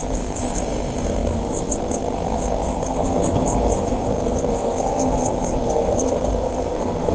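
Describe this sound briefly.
Week-old blue tit nestlings begging in the nest box.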